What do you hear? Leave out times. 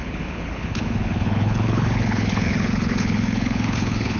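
A motor vehicle's engine passing close by.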